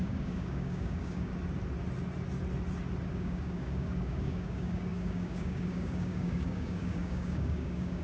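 Steady low rumble and hum of kitchen background noise, unchanging throughout, with no distinct knocks or clatter.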